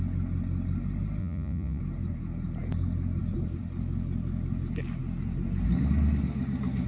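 V8 engine of a 1983 S10 pickup idling with an uneven, choppy exhaust beat; about six seconds in it gets louder and deeper as the truck creeps forward.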